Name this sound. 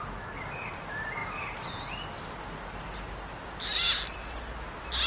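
fly rod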